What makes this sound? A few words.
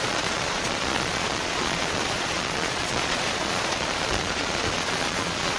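water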